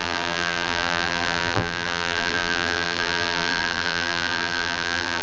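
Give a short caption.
Mori-Say TM 262 CNC multi-spindle lathe running while machining.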